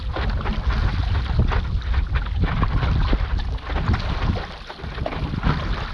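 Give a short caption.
Water splashing and rushing around a stand-up paddleboard moving across open sea, with wind buffeting the microphone.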